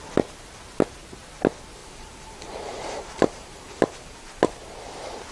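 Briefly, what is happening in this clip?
Wooden mallet striking the top of a wooden pole leg, driving it into the ground.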